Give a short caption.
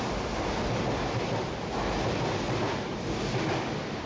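A Sotetsu electric commuter train running slowly along the platform track close by, with a steady rail rumble and clatter.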